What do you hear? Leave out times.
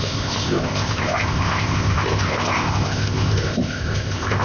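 Tap water running and splashing into a plastic basin as sliced raw fish is swished and washed by hand. A couple of sharp knocks stand out.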